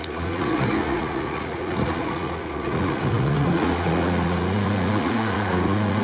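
Willys jeep engine running and being revved, its pitch rising about three seconds in and wavering up and down after. The crew judge its ignition timing a little late.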